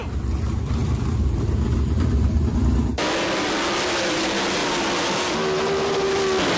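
A short gliding swoosh and a deep rumble, cutting abruptly about three seconds in to 410 winged sprint cars racing flat out. Their V8 engines hold a dense, steady high-rev note.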